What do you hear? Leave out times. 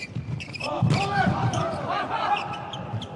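Volleyball rally: sharp smacks of the ball being struck.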